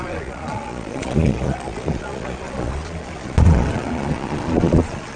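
Wind buffeting the microphone as a low rumble, with a strong gust about three and a half seconds in, over street traffic and brief snatches of voices.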